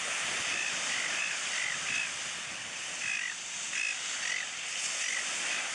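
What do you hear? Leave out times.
Silver gulls screeching at each other in a territorial boundary dispute.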